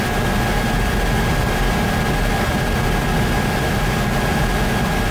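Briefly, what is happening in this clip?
Steady background hiss and low hum with a thin, constant high whine running through it, unchanging throughout, like a fan or air-conditioning unit in a small room.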